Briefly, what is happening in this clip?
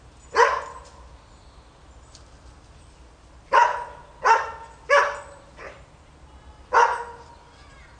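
Greyhound barking.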